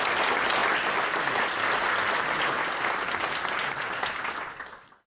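Audience applauding with many hands clapping, tapering off and then cut off abruptly near the end.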